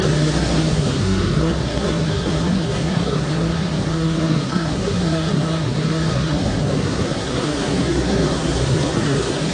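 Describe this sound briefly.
Small engine-driven water pump running at a steady, even drone, pushing water through a flood discharge hose.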